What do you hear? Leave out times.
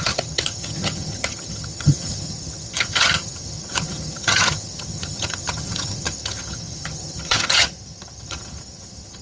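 Plastic pieces of a 4-layer Super Square Star twisty puzzle clicking and clacking as its layers are turned by hand, irregular.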